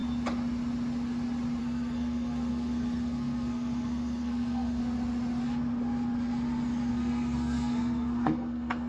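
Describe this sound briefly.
Crown electric stand-up reach truck lowering a pallet from a high rack: a steady hum, with a repeating high beep through the first part.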